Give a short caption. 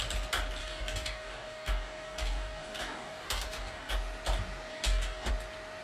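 Typing on a computer keyboard: irregular, quick key clicks with soft thuds, spread through the whole stretch.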